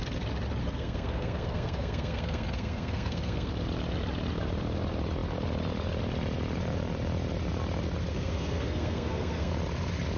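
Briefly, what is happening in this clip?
Nine-cylinder radial aircraft engines running at taxi power: a steady, low, many-toned drone that holds level throughout.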